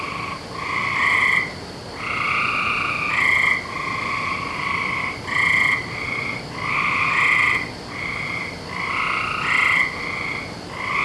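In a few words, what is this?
frog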